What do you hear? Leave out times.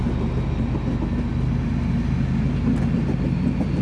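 A long passenger train's coaches roll past at speed with a steady rumble of wheels on rail and a few sharp clacks.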